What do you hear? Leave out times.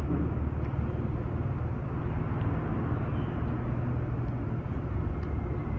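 Steady low background hum, with faint muffled voices in the background.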